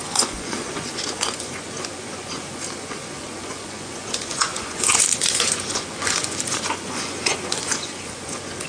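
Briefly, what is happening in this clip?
Close-miked eating of a crisp pizza slice: quiet chewing throughout.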